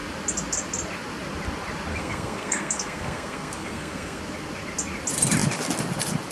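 Small birds chirping faintly, short high notes scattered through, over steady outdoor background noise, with a brief flurry of rustling and clicks near the end.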